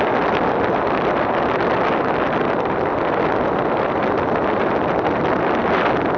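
Steady rushing noise of air over the onboard camera of a small aircraft in flight, with no clear engine tone.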